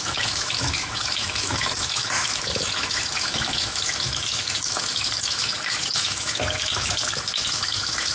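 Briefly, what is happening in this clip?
Samosas deep-frying in hot oil in a kadai: a steady sizzle thick with small crackling pops.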